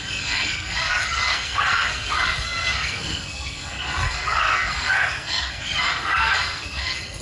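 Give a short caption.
A hyacinth macaw's short, repeated calls, a string of brief croaks.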